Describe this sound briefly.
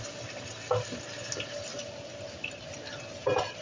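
Wooden spoon stirring diced chicken frying in oil in a nonstick skillet: irregular knocks and scrapes of the spoon against the pan over a low, steady sizzle, with a faint steady hum underneath.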